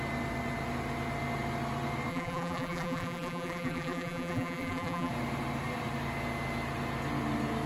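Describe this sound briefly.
Sewer cleaning and vacuum truck running its engine and pumps steadily: a low rumble under several held whining tones.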